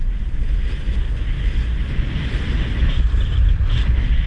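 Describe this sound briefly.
Wind rumbling on the microphone of a body-mounted camera while sliding down a groomed slope.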